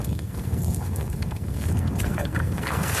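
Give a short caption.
Water sloshing and splashing as a horse paws and steps in shallow pond water, over a low rumble of wind on the microphone.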